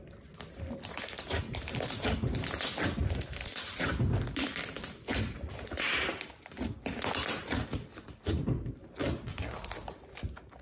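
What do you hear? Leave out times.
Thick glossy slime with clay mixed in being stretched, folded and poked by hand, giving dense rapid sticky clicks and pops.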